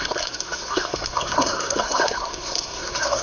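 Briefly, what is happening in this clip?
Underwater recording.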